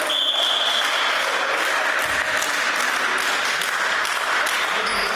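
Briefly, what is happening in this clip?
Indoor volleyball in a reverberant sports hall: a steady din of voices and movement.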